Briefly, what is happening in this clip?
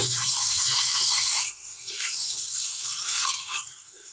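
Mostly near silence, broken by faint sounds of a plastic spatula stirring wet spinach and potatoes in a nonstick pot.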